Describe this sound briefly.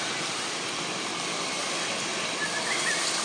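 Steady outdoor background hiss with a few short, faint chirps.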